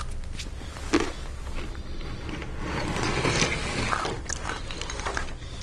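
Quick clicks, scrapes and crunching noises of small objects handled on a tabletop, busiest about three to four seconds in, over a steady low hum.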